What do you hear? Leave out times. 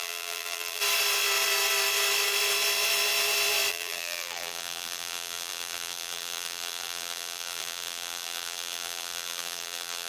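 An electric drill drives a long screw into the wooden rudder blade, running steadily.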